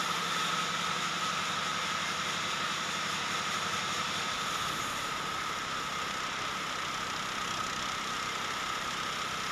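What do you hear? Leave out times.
Large sawmill band saw running steadily while a log is ripped lengthwise into a slab: a continuous machine drone with a steady whine.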